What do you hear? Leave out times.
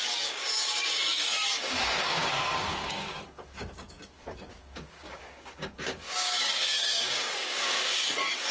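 Angle grinder with a cut-off disc cutting into steel angle profile clamped in a bench vise.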